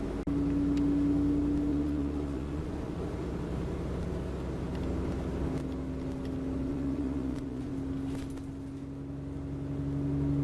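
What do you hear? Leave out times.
Alexander Dennis Enviro400 double-decker bus on a Trident chassis under way, heard from its upper deck: the engine and drivetrain running with a continuous low rumble and a steady humming whine.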